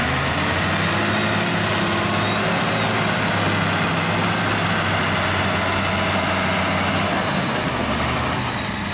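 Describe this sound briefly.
Caterpillar 938F wheel loader's diesel engine running as the machine drives about.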